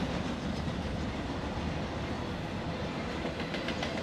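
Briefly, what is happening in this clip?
BNSF intermodal freight train's double-stack container cars and trailer-carrying cars rolling past, steel wheels running steadily on the rails.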